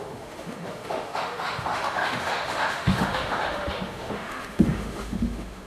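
Light clicks and knocks of hard-soled footsteps on a stage floor, with rustling. They are thickest through the middle, and there are a couple of heavier thuds.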